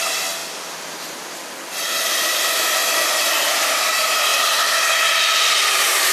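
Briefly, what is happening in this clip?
Hiteco 20 kW spindle of a 5-axis CNC router milling a foam boat-hull mould: a steady high whine over the rushing hiss of the cutter tearing through foam, dipping in level several times.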